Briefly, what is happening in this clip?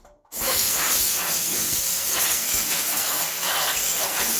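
Kärcher steam cleaner blowing steam through its strongest, narrow point nozzle.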